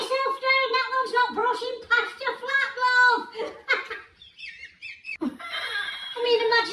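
A high-pitched voice talking and laughing, with a short break about four seconds in.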